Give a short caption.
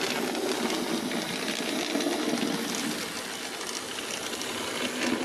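HO-scale model goods trains running along the track: a steady rolling noise with light clicks of the wheels.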